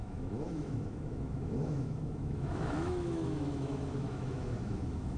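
Sport motorcycle engine under way, revving up and dropping several times as it shifts through the gears. About three seconds in, the pitch climbs once more and then falls slowly as the bike eases off.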